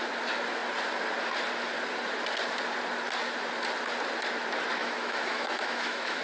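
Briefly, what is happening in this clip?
Steady background hiss with scattered sharp clicks and ticks at irregular intervals.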